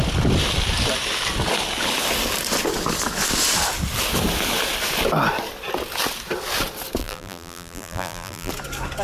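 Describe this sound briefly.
Mountain bike rolling over a rocky, leaf-covered trail: tyres crunching through leaves and over rock, with frequent clicks and rattles from the bike and a low rumble of wind on the microphone.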